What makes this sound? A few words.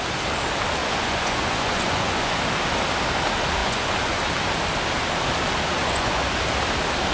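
water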